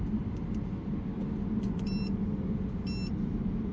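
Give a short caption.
Cabin drone of an Audi R8 V10 Plus cruising at about 107 km/h: the V10 and tyre noise make a steady low rumble.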